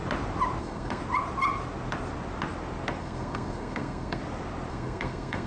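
Chalk tapping and scraping on a blackboard as words are written: irregular sharp clicks, about two a second. Between about a half and one and a half seconds in there are a few short, squeaky chirps.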